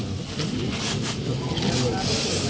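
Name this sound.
gift wrap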